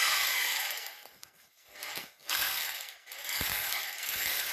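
Thin plastic carrier bag rustling and crinkling close up as it is opened and rummaged through, with a faint whine falling away in the first second.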